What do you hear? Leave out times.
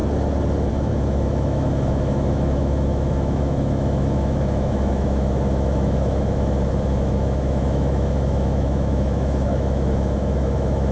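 Light aircraft's engine and propeller droning steadily, heard inside the cockpit during flight.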